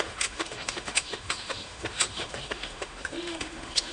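Close-miked eating: irregular wet chewing and lip-smacking clicks, about two or three a second, as rice and stir-fried bacon are chewed, with a brief low hum about three seconds in.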